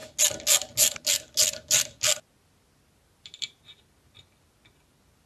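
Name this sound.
ratchet screwdriver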